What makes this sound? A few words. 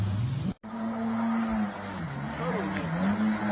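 boat engine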